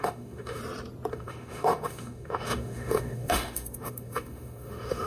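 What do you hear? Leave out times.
Allen key turning a bolt in a metal corner bracket of a toddler chair: scattered light clicks and scrapes of metal on metal.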